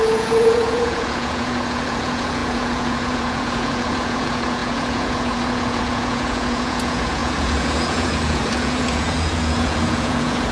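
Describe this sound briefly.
Fire engine's diesel running steadily as the truck pulls out of the station bay, its low rumble growing as it moves.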